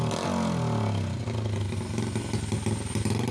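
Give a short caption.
Modified single-cylinder underbone motorcycle engine (56 mm bore, stroker crank, grind cam with 7.5 lift, 32 mm carb) running through a wide-open Noo Lamluka exhaust and being revved in many quick throttle blips.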